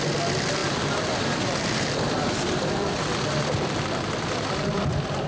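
Steady outdoor street noise: an even hiss with faint distant voices, and a few low thumps just after four and a half seconds in.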